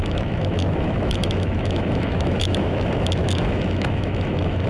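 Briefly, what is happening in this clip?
Onboard sound of a vehicle riding along a winding road: a steady low drone with wind rushing and crackling over the microphone.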